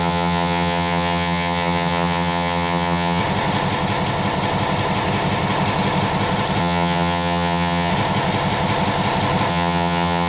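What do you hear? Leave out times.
Diesel switcher locomotive's engine running steadily with a fast, even throb as it moves slowly along the track.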